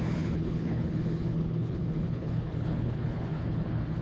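Steady low engine drone with an even, unchanging hum.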